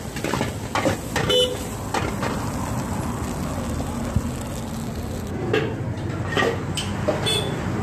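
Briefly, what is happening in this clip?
Metal utensils clanking and scraping against a pan at irregular moments throughout, over a steady frying hiss, as rice is stirred and cooked.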